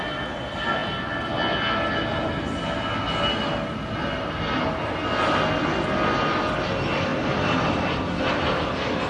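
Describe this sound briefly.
Airbus A320-214's CFM56 turbofan engines climbing out after takeoff.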